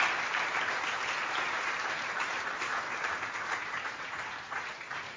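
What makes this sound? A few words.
applause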